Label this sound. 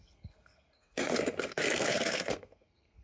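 plastic balls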